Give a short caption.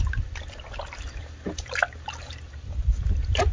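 Bathwater splashing and dripping in a plastic tub as a puppy is washed by hand, with many small splashes and drips over a low rumble.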